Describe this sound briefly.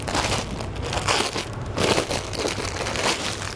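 Clear plastic garment packaging crinkling and rustling in irregular bursts as a packed kurti is handled and unwrapped.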